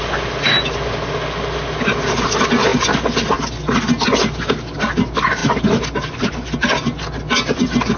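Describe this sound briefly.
Wooden spatula stirring lamb pieces and yoghurt in a stainless steel Instant Pot inner pot.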